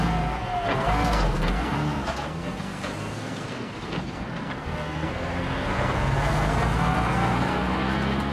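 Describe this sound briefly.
Heavy tanker truck's engine running loud as it drives past, its pitch climbing and dropping several times as it works through the gears.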